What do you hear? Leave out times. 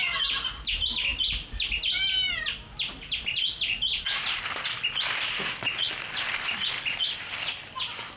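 Birds chirping and calling in quick, repeated high notes, with two louder stretches of rustling.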